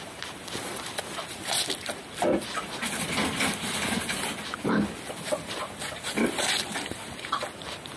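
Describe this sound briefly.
A nutria (coypu) gnawing and chewing an apple.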